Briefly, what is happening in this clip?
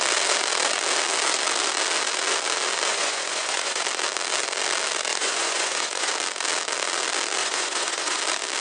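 Röder Drachenfeuer Gold ground fountain burning with a steady hiss and dense crackling from its spray of crackling stars.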